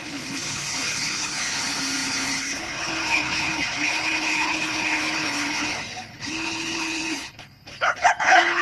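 Electric motors of a Huina remote-control toy excavator whining as the boom, arm and bucket move. The whine holds steady tones for a second or more, shifting pitch each time a different motion starts. Near the end come a few short rattling knocks.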